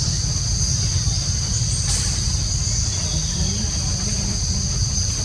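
Steady, high-pitched drone of forest insects, unbroken throughout, over a constant low rumble, with one brief faint click a little past one and a half seconds in.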